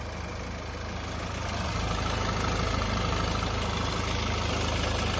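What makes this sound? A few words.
car engine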